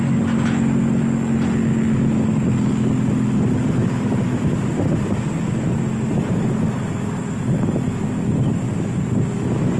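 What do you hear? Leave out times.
Intercity coaches running at speed in close traffic: loud, steady engine drone and road noise.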